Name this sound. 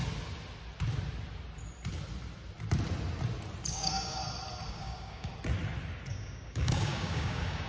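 basketball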